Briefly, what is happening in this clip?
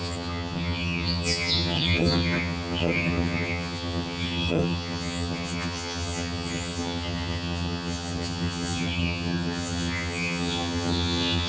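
Small birds chirping on and off.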